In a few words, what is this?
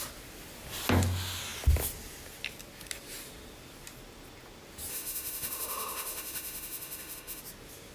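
thump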